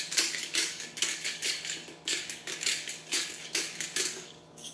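A hand salt grinder being twisted, giving a rhythmic grinding of about three strokes a second that stops about four seconds in.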